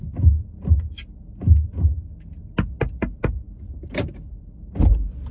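Irregular clicks, knocks and dull thumps as a handheld canned air horn is handled and fiddled with inside a car, about a dozen sounds in all.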